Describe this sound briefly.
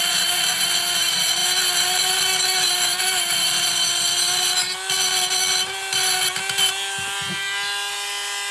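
Dremel rotary tool running at high speed against a rusty steel brake caliper bracket, with a steady high whine over a gritty scraping as the rust buildup is ground off. The whine sags in pitch when the tool is pressed into the metal and recovers when it is eased off, and the scraping stops for short moments as the tool lifts away.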